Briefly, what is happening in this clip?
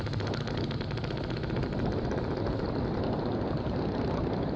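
Vehicle engine running steadily under way, with road and wind noise.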